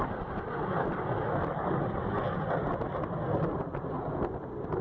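Jet aircraft engine noise during a low pass: a loud, steady rumble.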